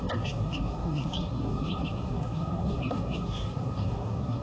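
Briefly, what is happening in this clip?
A game hen clucking low to her young chicks, which peep in short high notes scattered throughout, with a few sharp taps from the birds on the ground.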